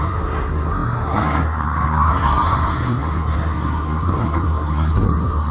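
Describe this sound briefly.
A car engine running at steady revs, with a constant low hum and road and wind noise while driving.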